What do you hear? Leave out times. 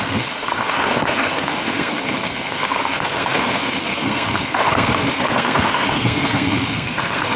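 Mountain bike with knobby tyres rolling down a dry, dusty dirt singletrack: a steady rushing noise of the tyres on loose dirt and gravel, with scattered sharp clicks and knocks from the bike and small stones.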